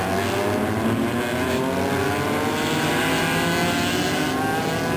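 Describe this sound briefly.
Several race car engines running and revving, overlapping, their pitch rising and falling over and over as cars drive past.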